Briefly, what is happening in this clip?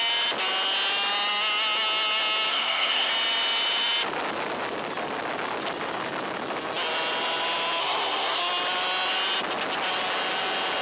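A DEA 250cc two-stroke superkart engine at full throttle, heard from onboard the kart. Its pitch climbs in repeated ramps, breaking off briefly at each upshift.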